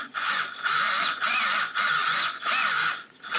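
Plastic front steering knuckles and linkage of a Tamiya RC car chassis being swung back and forth by hand, giving a rhythmic squeaky scraping about twice a second. The steering moves freely, without binding.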